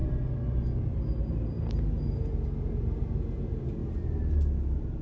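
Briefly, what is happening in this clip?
Volvo B7TL double-decker bus under way, its 7.3-litre D7C diesel and ZF six-speed Ecomat automatic gearbox giving a steady low rumble.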